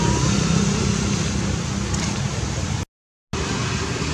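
Steady outdoor background noise, a low hum under an even hiss, broken by a sudden half-second of complete silence about three seconds in.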